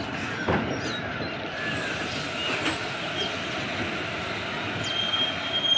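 Passenger train rolling slowly, heard from inside a coach by an open window: a steady rumble of wheels on rail. A high, steady wheel squeal sets in about four and a half seconds in and grows louder near the end.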